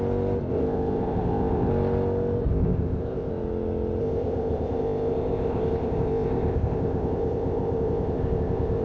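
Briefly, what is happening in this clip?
KTM 990 Super Duke's 999 cc V-twin under way, heard from the rider's seat. The revs climb in each gear, with short breaks at the gear changes, and ease off and fall a few times. Wind rushes steadily across the microphone.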